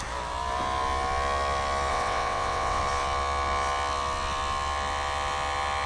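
Electric pet hair clipper switched on. Its motor spins up with a slight rise in pitch, buzzes steadily for about six seconds, then is switched off and stops abruptly.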